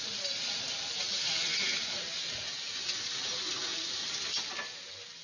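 Mutton pieces sizzling as they fry in a large steel kadai, stirred with a metal spatula that gives a few light clicks against the pan. The sizzle softens about four and a half seconds in.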